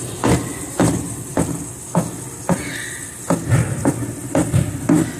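A metal fork stabbing repeatedly into a baked chocolate cake in an aluminium baking pan, making a short sharp tap with each stab, about two a second.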